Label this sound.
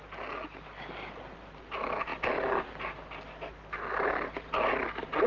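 dog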